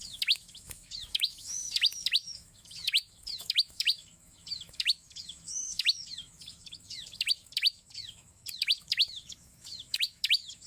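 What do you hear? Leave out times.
Bar-winged prinia (ciblek) singing: a rapid, continuous run of high, sweeping chirps.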